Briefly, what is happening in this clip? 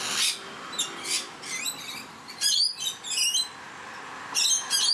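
Rainbow lorikeets screeching: many short, shrill, raspy calls in quick runs while the flock feeds.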